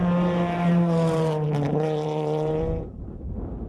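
Rally car engine running hard at high revs with a steady, high engine note. The note dips slightly in pitch about two seconds in and cuts off suddenly about three seconds in.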